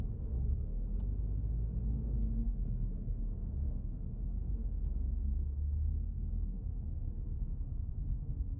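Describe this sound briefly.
Car driving slowly, heard from inside the cabin: a steady low rumble of engine and tyres.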